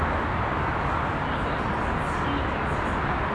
Rheinpark Bilk, Düsseldorf, Deutschland - Düsseldorf, Rheinturm, open platform
At the open, outdoor platform of the tower. A more long recording of the dronelike sound of the city traffic. Also some doors banging at the platform entrance.
This recording is part of the exhibition project - sonic states
soundmap nrw - topographic field recordings, social ambiences and art places
Düsseldorf, Germany, 22 November